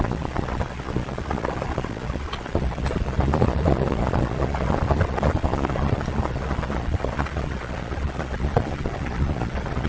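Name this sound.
wind noise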